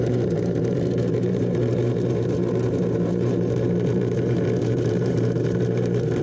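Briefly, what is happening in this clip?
Thermal Dynamics Cutmaster 52 plasma cutter powered up. A few clicks come first.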